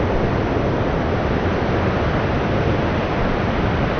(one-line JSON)
{"title": "neoscenes: wind in the pines", "date": "2011-12-18 18:00:00", "latitude": "40.04", "longitude": "-105.38", "altitude": "2150", "timezone": "America/Denver"}